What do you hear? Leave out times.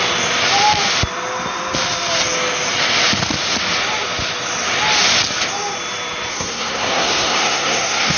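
Hoover vacuum cleaner running with a steady motor whine and a rushing hiss of suction as its hose tool sucks up dirt and small debris from carpet, with scattered clicks of pieces being pulled into the tool.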